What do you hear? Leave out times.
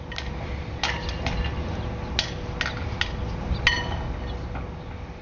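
Metal flagpole hardware clinking: about twenty irregular, sharp metallic clinks, each ringing briefly, as the halyard's snap hooks knock against the pole while the flag is handled at it.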